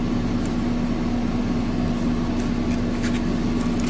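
A steady low electrical or fan hum, with faint rustles and light clicks of old trading cards and a paper pack insert being handled.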